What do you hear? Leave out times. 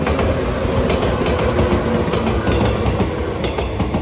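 JR 115-series electric train passing, wheels clacking over the rail joints.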